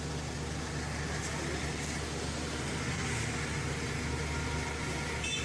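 Local bus's engine running steadily with a low hum. A brief high-pitched beep sounds near the end.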